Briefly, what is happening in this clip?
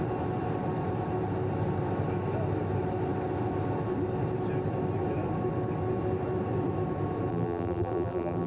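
Siemens VAL 208 NG rubber-tyred automated metro train heard on board, opening with a short steady tone.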